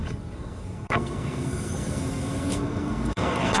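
Click and clunk of a Mercedes G63's hood release lever being pulled under the dashboard, followed by a couple of seconds of steady vehicle noise that cuts off sharply near the end.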